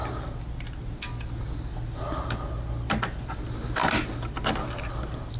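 Sparse small clicks and taps of a screw and fastener being handled and fitted to a motorcycle's body panel, the loudest pair about three and a half seconds in, over a low steady hum.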